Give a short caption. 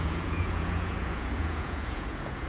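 A car passing on the street.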